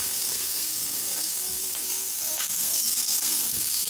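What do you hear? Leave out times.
Raw pork belly slices sizzling on a Weber portable gas grill, with occasional clicks of metal tongs on the grate. The sizzle grows louder as more slices go on.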